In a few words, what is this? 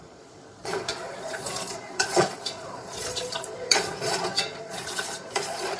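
spoon stirring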